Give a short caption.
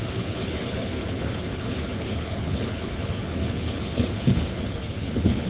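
Passenger train running, heard from inside the carriage: a steady low rumble of wheels on the rails.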